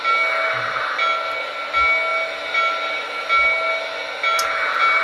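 Lionel Legacy O gauge steam locomotive's onboard sound system ringing its bell, steady repeated strokes, with intermittent steam hiss behind it.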